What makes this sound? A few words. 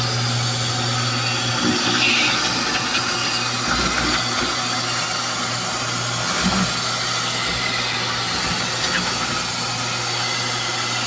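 skinning machine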